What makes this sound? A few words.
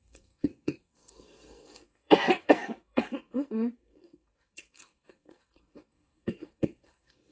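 cough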